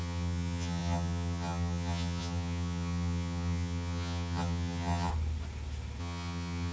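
A steady low hum, with a few faint ticks and rustles from hands handling a wooden drop spindle and wool.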